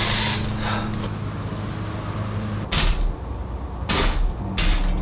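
Bicycle rear wheel and steel frame clunking as the wheel is yanked hard against too-tight rear dropouts (115 mm spacing instead of 120 mm), so the wheel will not come out. Three sharp metallic knocks come in the second half, after a brief scuffing hiss near the start.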